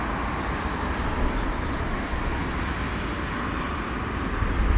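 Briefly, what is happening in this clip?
Airbus A340-313 airliner taxiing.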